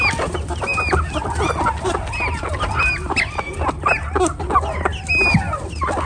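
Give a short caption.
A flock of young white chickens calling: many short, overlapping calls with no pause between them.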